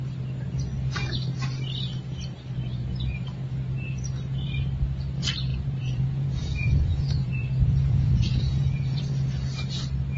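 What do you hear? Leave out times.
Birds chirping and calling on and off, short high chirps scattered throughout, over a steady low hum.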